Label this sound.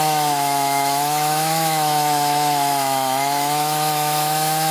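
chainsaw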